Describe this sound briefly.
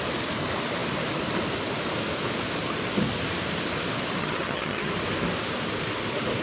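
Waterfall and stream rushing: a steady, even hiss of falling water.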